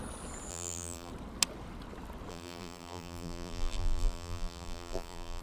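Strong wind on the microphone over choppy lake water, with gusts growing louder about three and a half seconds in. A single sharp click comes about one and a half seconds in.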